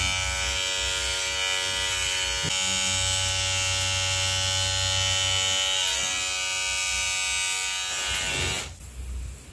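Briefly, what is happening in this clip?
Electric hair clipper running with a steady buzz as it shaves the side of the head short.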